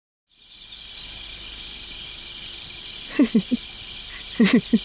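Night ambience fading in: a cricket trilling in stretches of about a second with short gaps, and two quick runs of frog croaks in the second half.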